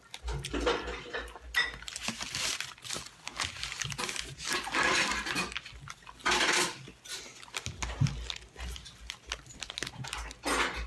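Close-up chewing and mouth noises of people eating fast, with scattered clicks and rustles from handling the food.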